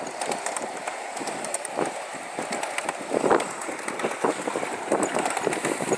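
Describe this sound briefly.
Ride-on 1-inch-scale miniature railway train rolling along its track: a steady rolling rumble of small wheels on the rails, with scattered clicks and knocks over the rail joints.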